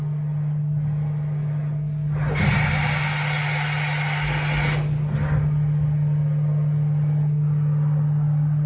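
Mori Seiki NH 4000 DCG horizontal machining centre running, heard through its enclosure, with a steady low hum. About two and a half seconds in, a loud hiss starts, lasts about two and a half seconds and stops suddenly, leaving the hum.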